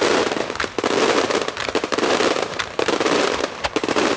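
Fireworks display firing low-level effects: a continuous hiss and crackle of fountains and mines, broken by sharp bangs about once a second and a quick cluster of bangs near the end.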